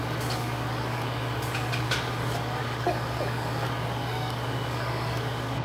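Laser engraver running with a steady low hum while it engraves a black metal card, with a few faint ticks.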